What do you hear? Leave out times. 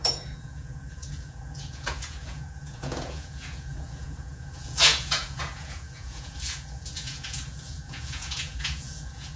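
Scattered clicks, taps and knocks of kitchen handling over a low steady hum: a plastic-wrapped soy chorizo is handled and a knife is fetched from the counter.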